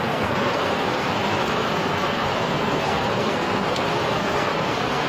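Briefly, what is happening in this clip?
Running water of a shallow stream, a steady rushing that holds an even level throughout.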